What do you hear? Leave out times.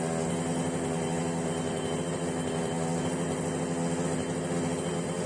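Losi 5ive-T 2.0's two-stroke gasoline engine idling steadily just after a pull start, choke open, on a rich break-in fuel mix.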